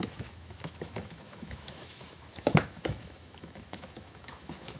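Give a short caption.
Four-week-old Maltese–Shih Tzu cross puppies scrambling over each other, their small paws and claws pattering and tapping in scattered, irregular clicks.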